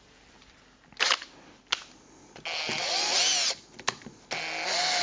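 Drill spinning a buffing pad against a plastic headlight lens to work polishing compound in after fine wet sanding. It runs in a short burst about two and a half seconds in, stops, then starts again near the end and keeps running, its motor whine wavering with trigger speed.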